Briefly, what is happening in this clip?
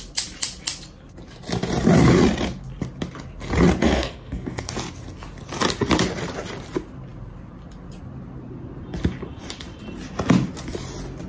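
Cardboard shipping box being opened: scissors cutting the packing tape and cardboard, with irregular sharp clicks, knocks and scraping as the box is handled and its flaps pulled open.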